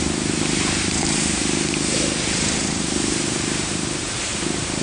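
Elderly tabby cat purring steadily, a low rapid rumble that eases slightly about four seconds in.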